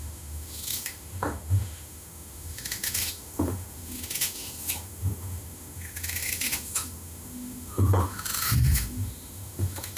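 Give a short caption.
Kitchen knife slicing firm green mango on a wooden cutting board.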